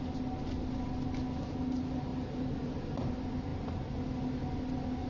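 Steady machinery hum aboard ship, with a few low steady tones, and a single sharp click about three seconds in.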